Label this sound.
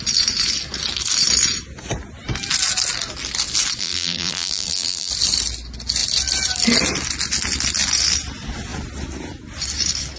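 cat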